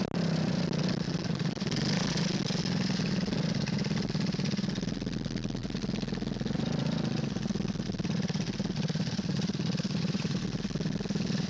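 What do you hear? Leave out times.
Small off-road vehicle engine running steadily at low trail speed.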